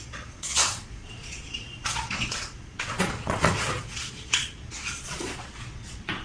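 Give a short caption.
Plastic toy track pieces and small bagged toy cars being handled and set down, with irregular clicks, taps and crinkles of plastic packaging.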